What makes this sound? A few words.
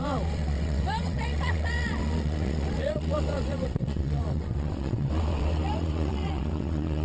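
aircraft engine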